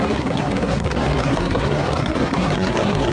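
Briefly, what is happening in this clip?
Gyrocopter engine running steadily in flight, a low hum under heavy wind rush on the microphone.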